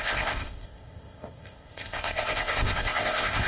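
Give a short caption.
Fresh ginger being grated on a metal hand grater.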